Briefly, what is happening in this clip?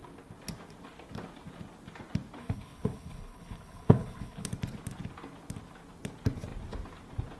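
Small metal engine parts and hand tools clicking, tapping and knocking on a work surface during hand assembly of a miniature four-stroke nitro engine, in scattered irregular strokes.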